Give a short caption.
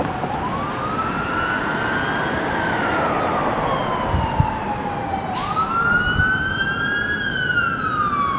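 Police car sirens wailing, several slightly out of step.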